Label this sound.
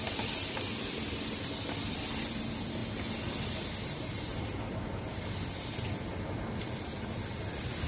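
labeling machine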